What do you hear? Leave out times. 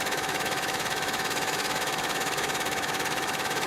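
Steady mechanical hum with one constant mid-pitched tone over a soft hiss, unchanging throughout.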